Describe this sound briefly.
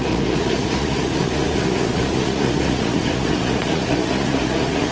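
Diesel engine of an old Uerdingen railbus running, a steady low drone heard from inside the cab.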